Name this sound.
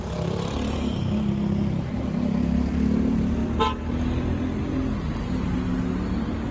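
airliner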